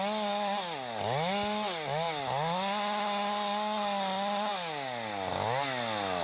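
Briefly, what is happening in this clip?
Two-stroke chainsaw ripping a log lengthwise into planks at high revs.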